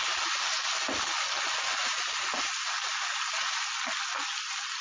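Soya chunks, capsicum and ground tomato sizzling in a nonstick frying pan while a spatula stirs them, scraping and tapping against the pan. The stirring strokes thin out after about two and a half seconds, leaving mostly the steady sizzle with occasional taps.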